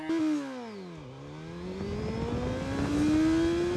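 Suzuki GSX-R1000R's inline-four engine, held at the launch-control rev limit with a stuttering buzz. As the clutch is let out, the revs drop sharply within about a second: the engine bogs down. It then climbs steadily as the bike accelerates.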